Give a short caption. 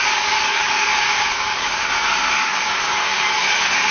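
Large vertical band saw running and cutting a thick wooden beam lengthwise: a steady, high whine over the rasp of the blade in the wood, hardly changing throughout.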